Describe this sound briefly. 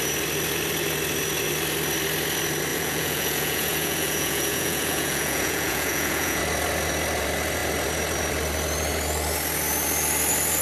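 Large Cummins diesel generator engine running steadily with a deep hum. A high whine above it slides down in pitch, and later rises and falls again. The sound shifts abruptly several times.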